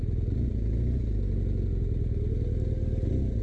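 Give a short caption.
Escort motorcycle engine running on the road, its pitch rising and falling with the throttle over a heavy low rumble.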